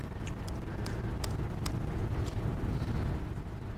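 Steady low room hum with several faint, sharp clicks scattered through it: laptop keys being pressed to run notebook cells.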